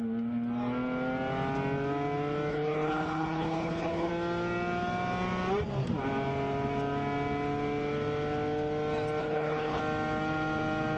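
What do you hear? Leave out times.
BMW Z4 M Coupé's S54B32 3.2-litre straight-six heard from inside the cabin at full throttle.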